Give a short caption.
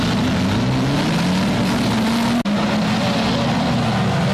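A pack of banger-racing saloon cars running hard around a short oval, several engines overlapping, their pitches rising and falling as drivers accelerate and lift for the bends. Very loud throughout.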